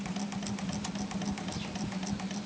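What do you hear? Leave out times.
Small solar-powered Stirling (hot air) engine running steadily and driving a small piston water pump: a steady hum under a fast, even mechanical rattle, with a couple of sharp clicks.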